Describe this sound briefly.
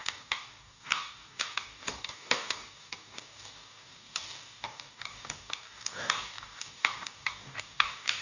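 Kitchen scissors snipping through a crisp-fried Korean seafood pancake (haemul-jeon): an irregular run of sharp snips and crackles as the blades cut through the crust.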